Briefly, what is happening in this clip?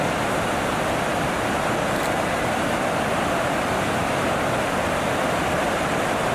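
Floodwater pouring over a concrete dam's open spillway gates during a high flood release: a steady, even rushing noise.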